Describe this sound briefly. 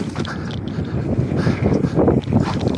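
Wind buffeting an action camera's microphone as a mountain bike descends a dusty dirt flow trail at speed, with tyres rolling over dirt and loose rock and the bike rattling.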